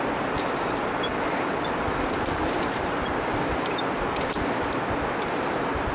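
Metal climbing hardware (carabiners and gear at the belay) giving sharp clinks and clicks, the two loudest about two-thirds of a second and about four seconds in, over a steady rushing background noise.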